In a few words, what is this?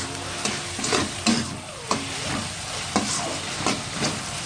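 stir-frying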